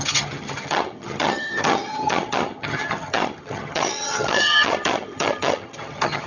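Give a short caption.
Rapid semi-automatic pistol fire in quick strings of shots.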